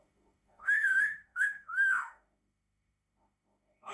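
African grey parrot giving a wolf whistle: a long wavering whistle just under a second in, then two shorter notes, the last falling away.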